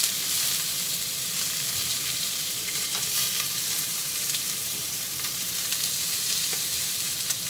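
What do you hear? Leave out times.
Chunks of pork cartilage sizzling steadily as they sear in a frying pan, with a few sharp clicks as long cooking chopsticks turn the pieces against the pan.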